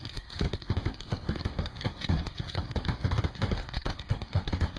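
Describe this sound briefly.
Fireworks finale barrage: a dense, continuous volley of shell launches and aerial bursts, the bangs overlapping with no gap, starting abruptly at full strength.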